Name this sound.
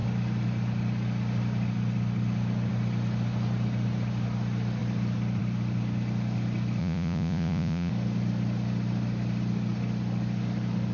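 boat engine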